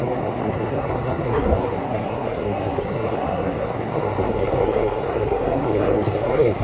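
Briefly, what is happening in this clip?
Keisei Electric Railway electric train running, heard from inside the passenger car: a steady rumble of wheels on rails under a traction-motor whine that climbs slowly in pitch.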